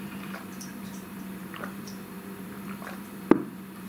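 Person gulping water from a plastic bottle, with one sharp click about three and a half seconds in, over a steady low hum.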